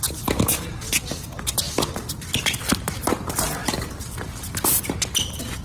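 Tennis ball being struck by rackets and bouncing during a rally, a series of sharp pops at irregular spacing, with players' footsteps shuffling on the court and a couple of short high squeaks near the end.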